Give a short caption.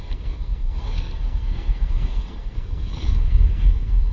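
Wind buffeting the microphone of a camera aboard a small sailing yacht under sail, with the wash of water along the hull.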